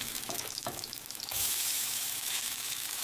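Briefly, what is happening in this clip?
Zucchini pancakes sizzling in hot oil in a nonstick frying pan, with short scrapes and taps of a spatula as they are turned.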